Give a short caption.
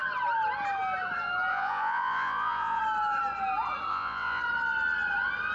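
Several emergency vehicle sirens sounding at once as a convoy of fire engines and a rescue Land Rover passes: overlapping slow rising and falling wails.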